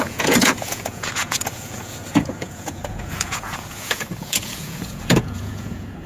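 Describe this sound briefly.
Several sharp clunks and knocks with rustling in between: things being handled and bumped inside a pickup truck's cab.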